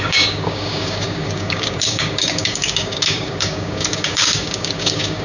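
Utensil and tub clinking and scraping against an empty stainless steel roasting tin while beef dripping is put into it: irregular sharp metallic clicks and taps in short clusters.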